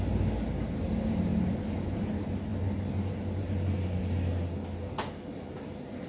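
Low rumbling noise of clothing and body moving close against the microphone while hands work inside a mini-PC case, easing off after about five seconds, with one sharp click near then.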